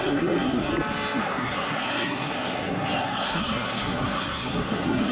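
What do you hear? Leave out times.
Radio-controlled model airplane's engine and propeller droning overhead, its pitch drifting up and down as the plane flies around.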